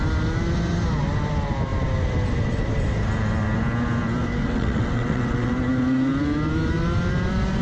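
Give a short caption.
Rotax Max Evo 125cc single-cylinder two-stroke kart engine at racing speed. Its pitch climbs on each straight and drops back as the kart slows for corners, several times over.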